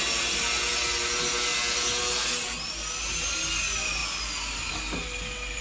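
An off-screen power tool runs with a loud, dense hiss until about two and a half seconds in. It then eases off and winds down with a falling whine.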